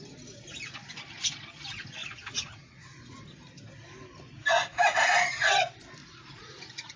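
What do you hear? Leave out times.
A flock of budgerigars chattering and chirping.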